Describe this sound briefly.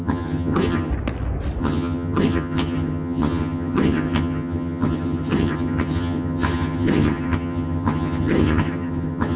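A ball being hit against a wall over and over in a steady rally.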